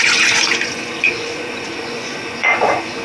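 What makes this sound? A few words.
pouring water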